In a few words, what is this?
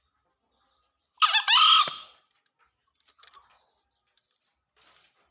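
junglefowl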